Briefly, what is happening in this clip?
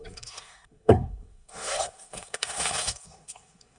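Camper van side window being opened: a couple of sharp clicks and a knock.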